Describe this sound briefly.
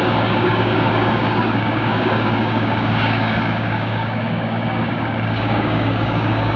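Diesel tractor engine running hard under heavy load.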